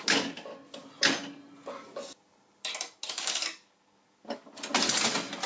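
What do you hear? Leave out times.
Vintage Pace Kitty mechanical slot machine being played: the coin goes in, the handle is pulled, and the reels spin and come to a stop with a run of clattering mechanical clicks and clunks, in several bursts.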